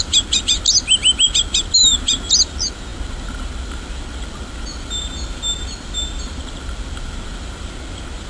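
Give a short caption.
Male bluethroat singing.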